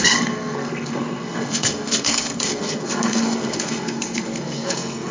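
Rapid, irregular crackling clicks and rustling close to the microphone, with a few louder clicks about two seconds in.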